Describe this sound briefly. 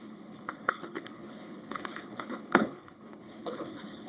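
Handling of a Humminbird fish finder head unit: scattered clicks and light knocks as its power cable connector is plugged in and the unit is set down on a wooden table.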